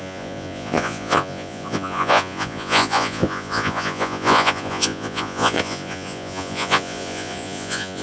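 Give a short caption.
Handling noise from a clip-on lavalier microphone being passed over and clipped onto a hoodie: scattered sharp clicks and knocks with rustling of cloth between them.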